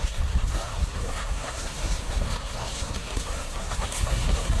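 Water splashing and churning as bullocks' hooves and cart wheels wade through shallow river water, in small irregular splashes over a steady wash. Wind rumbles on the microphone underneath.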